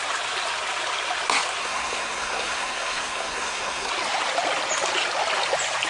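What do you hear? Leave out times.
Shallow stream running over rocks, a steady babbling of water.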